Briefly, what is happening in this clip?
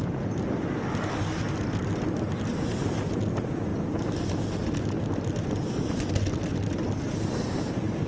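Steady wind rush on the microphone and road noise of a road bicycle riding at a steady pace, with a few faint swells of passing motor traffic.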